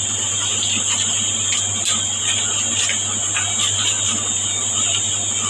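Boning knife working along the bone of a veal hind leg: quiet cutting through meat with a few sharp clicks, over a steady hum.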